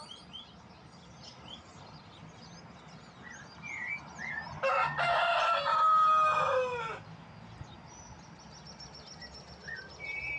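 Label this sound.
rooster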